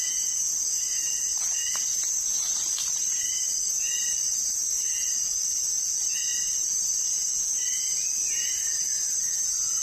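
Steady high-pitched insect drone with a white-rumped shama giving short repeated calls about once a second, and a long falling whistle near the end.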